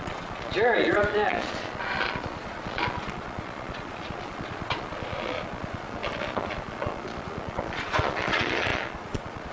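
Indistinct voices talking off-camera, loudest near the start and about a second in, with scattered light knocks and a short noisy rustle near the end.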